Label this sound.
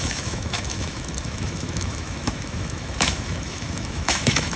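knocks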